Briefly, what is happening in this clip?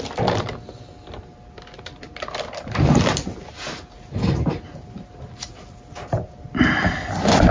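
Rustling handling noises from gloved hands and plastic.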